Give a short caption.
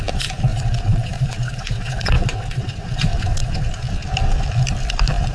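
Underwater reef ambience picked up by a submerged camera.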